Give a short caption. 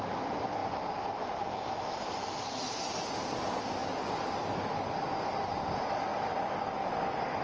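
E1 series 'Max' double-decker Shinkansen running through a station platform without stopping: a loud steady rush of wheels and air with a steady ringing note.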